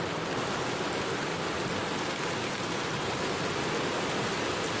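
Heavy downpour heard from a vehicle: a steady, dense hiss of rain that cuts off suddenly near the end.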